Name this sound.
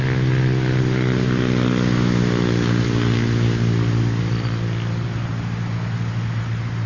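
engine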